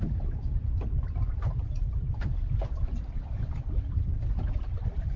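Boat running over open water: a steady low rumble of engine and wind buffeting the microphone, with frequent short knocks and splashes of the hull on the water.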